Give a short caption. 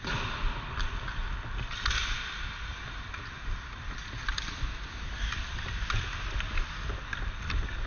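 Hockey skate blades carving and scraping across the ice.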